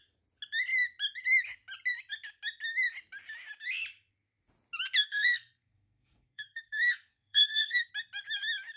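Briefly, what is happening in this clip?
Cockatiel singing: a string of short, chirpy warbling whistled phrases with brief pauses between them.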